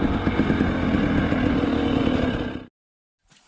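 KTM 300 XC-W two-stroke dirt bike engine running while riding, cutting off suddenly about three seconds in, followed by a brief silence.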